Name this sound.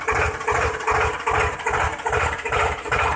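tractor engine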